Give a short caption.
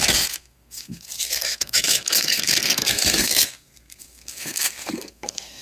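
Thin Bible pages being turned and rustling, in three bursts.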